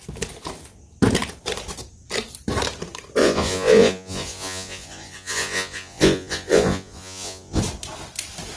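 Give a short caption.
Corrugated cardboard box being opened by hand: packing tape slit and torn, with irregular scrapes, taps and crinkles of cardboard.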